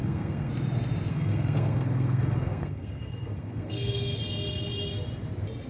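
Street traffic: a motor vehicle engine rumbling under a few faint knife chops on a wooden block. After a change of sound about two and a half seconds in, a vehicle horn sounds for about a second and a half.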